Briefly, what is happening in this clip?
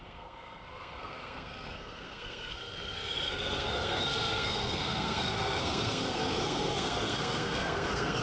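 Boeing E-3 Sentry AWACS jet's four turbofan engines at takeoff power as it rolls and lifts off.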